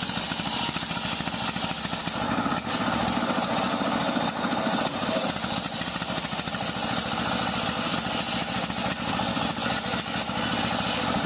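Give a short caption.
A stationary single-cylinder diesel engine runs steadily, belt-driving a homemade table circular saw. The blade rips through lamtoro (leucaena) wood in several long cuts, and the high saw noise swells and eases between passes.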